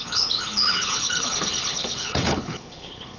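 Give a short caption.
Birds chirping in the background.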